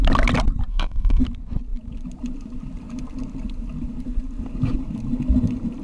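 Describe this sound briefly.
Underwater sound picked up by a camera below the surface: muffled water noise over a steady low hum.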